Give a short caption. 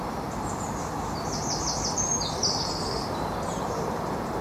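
Outdoor ambience of small birds chirping over a steady background hum of road traffic.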